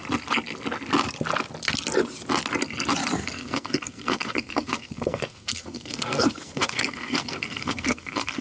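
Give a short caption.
Close-up eating sounds of pork-belly kimchi stew: wet chewing and mouth clicks on kimchi and pork belly, and slurping of broth from a spoon.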